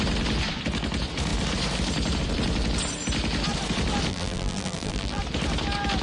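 Sustained automatic gunfire: a boat-mounted machine gun and an M16 rifle firing together in one continuous, unbroken volley.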